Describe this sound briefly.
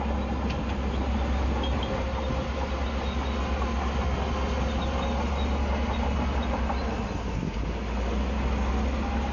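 Heavy diesel earthmoving machinery working.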